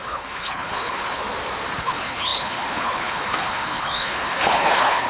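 Small birds chirping: short, high, falling calls a second or two apart over a steady outdoor background hiss, which swells briefly about four and a half seconds in.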